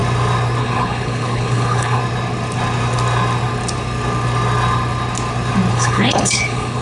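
Steady low hum of a small room, with a few faint clicks from hands handling a glass whiskey bottle and its cap. About six seconds in come a short stretch of background voice and a few sharper clicks.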